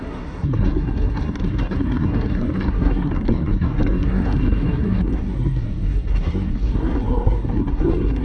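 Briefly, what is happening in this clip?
Heavy wind buffeting on the microphone of a camera riding along on a mountain bike, with scattered knocks and rattles.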